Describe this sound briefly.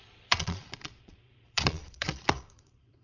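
Light clicking and clinking of small hard objects, in three short clusters.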